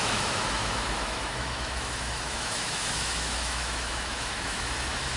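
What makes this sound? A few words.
indoor ambience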